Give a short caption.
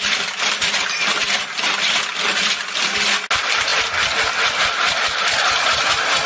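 Ice chunks and metal kulfi moulds clattering against the inside of a metal pot as it is shaken and turned by hand, a rapid continuous rattling. The pot is being churned in ice and salt to freeze the kulfi.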